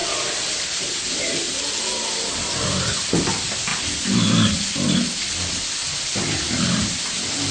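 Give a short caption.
Domestic pigs grunting now and then over a steady hiss.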